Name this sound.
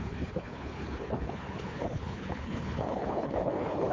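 traffic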